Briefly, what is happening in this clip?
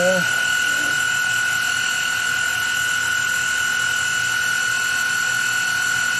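Milling machine running with a steady high whine while taking light skim cuts across an aluminium connecting rod's big end. The whine holds even all through.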